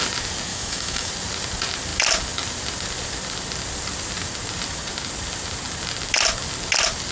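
Frying sizzle, a steady hiss with small crackles, from an egg in a frying pan. Three loud camera shutter clicks cut through it, one about two seconds in and two close together near the end.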